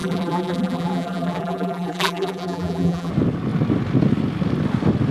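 Fishing boat on the river: a steady engine and water hum with wind buffeting the microphone, the buffeting heavier from about two and a half seconds in, and one sharp click about two seconds in.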